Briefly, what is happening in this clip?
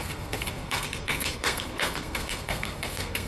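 A deck of tarot cards being shuffled by hand.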